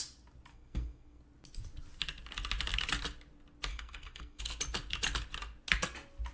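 Typing on a computer keyboard: a few scattered keystrokes, then two quick runs of rapid key clicks.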